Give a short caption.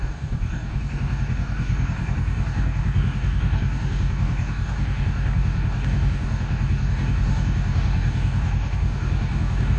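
Kawasaki Ninja 650's parallel-twin engine heard from the bike itself, rising and falling in pitch as it accelerates and slows in traffic.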